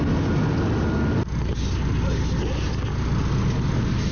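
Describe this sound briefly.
Steady engine and road noise heard inside the cab of a motorhome on the move.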